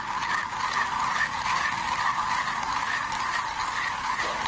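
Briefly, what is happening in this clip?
Coffee grinder running steadily, grinding beans at a fairly coarse setting.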